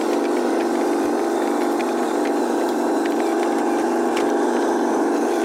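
Radio-controlled truck running steadily while pulling a lowboy trailer loaded with a model excavator, its drive giving a steady hum with a few small clicks.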